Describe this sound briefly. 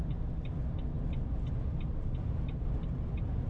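Steady engine and road rumble heard inside a moving lorry's cab on a wet motorway.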